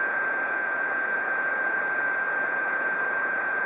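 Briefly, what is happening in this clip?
Computer cooling fan whirring: a steady airy hiss with a thin whine.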